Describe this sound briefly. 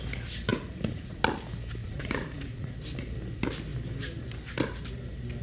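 Pickleball paddles striking a plastic ball back and forth in a rally.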